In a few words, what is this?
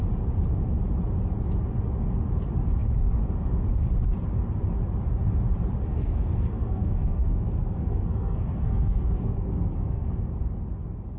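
rumble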